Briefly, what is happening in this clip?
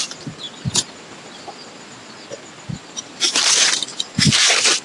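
Leafy branches and foliage rustling and scraping as they are pushed aside and brush past, in irregular swishes of varying length with scattered sharp snaps and clicks.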